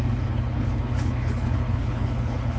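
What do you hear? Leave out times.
A steady low mechanical hum with no change in pitch or level, and a few faint ticks over it.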